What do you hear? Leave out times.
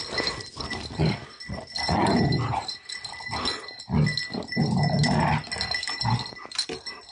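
Two dogs play-fighting, growling in about half a dozen short bursts.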